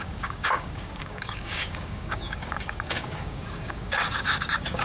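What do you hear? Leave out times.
Intermittent rubbing, scraping and light knocks from a steel knife blade and a sheet of blue PVC being handled and traced on a wooden stump.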